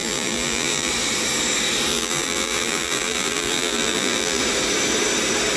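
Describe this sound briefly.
Hoover Power Scrub XL carpet cleaner's suction motor running steadily while its hand-held upholstery tool is drawn over a wet fabric couch cushion, sucking the water back up.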